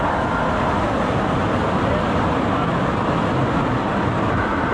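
Steady roar of heavy surf breaking, with faint distant voices under it.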